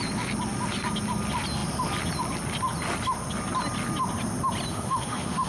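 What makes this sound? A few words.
animal call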